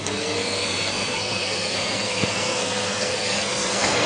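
RZTK Pro Cyclone Marsala bagless cyclone vacuum cleaner switched on for its first run: the motor starts suddenly and spins up with a brief rising whine, then runs steadily with rushing air. The airflow grows a little louder near the end.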